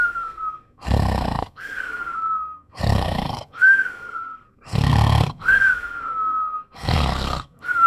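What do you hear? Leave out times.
A person snoring in a steady rhythm.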